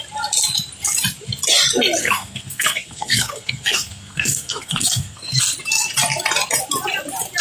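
Footsteps of a crowd walking on a paved path: irregular shoe scuffs and taps, several a second, with faint chatter among them.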